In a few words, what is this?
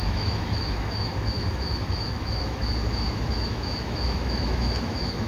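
cricket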